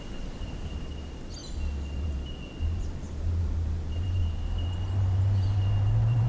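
Bushland ambience: a steady high-pitched insect trill that starts and stops every second or two, a few short bird chirps, and a continuous low rumble underneath.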